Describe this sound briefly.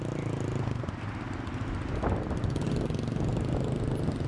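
Motorcycle engines running during a group ride, their pitch rising and falling with the throttle, with wind rushing over the microphone.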